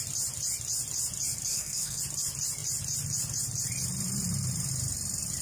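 Insects chirping high-pitched in a regular pulsing rhythm, about three pulses a second, which about three and a half seconds in turns into a continuous high buzz.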